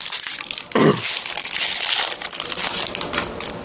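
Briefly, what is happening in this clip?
Trading card pack wrapper crinkling and tearing as a pack is opened, with cards being handled.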